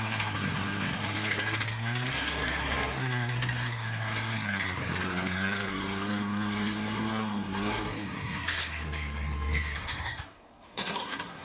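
Subaru Impreza 2.5i's flat-four engine running at low revs while the car is eased forward, its pitch rising and falling with the throttle. The engine is switched off about nine and a half seconds in, followed by a few clicks and knocks.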